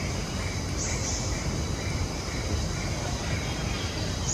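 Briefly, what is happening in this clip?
Outdoor ambience.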